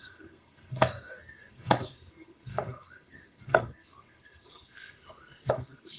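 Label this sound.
knife chopping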